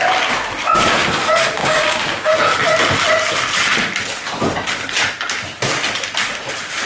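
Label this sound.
puppy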